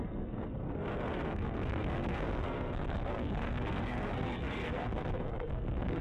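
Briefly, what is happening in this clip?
Loud, steady wind noise on the microphone, mixed with the rumble of a bicycle rolling over paving stones and cobbles.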